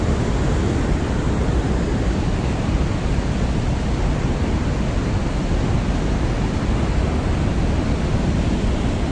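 Rushing muddy floodwater from a swollen stream, a steady, unbroken roar.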